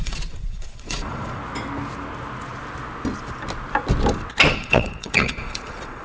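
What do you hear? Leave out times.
Hammer blows on old wooden logs and boards: irregular sharp knocks with short pauses between them.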